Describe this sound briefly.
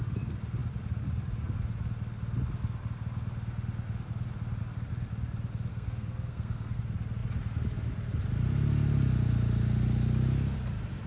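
Road traffic: a steady low rumble with two vehicles passing close.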